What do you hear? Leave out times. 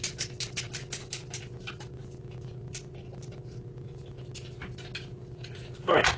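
A hand screwdriver working small plastic and metal toy-kitchen faucet parts over a steady low hum.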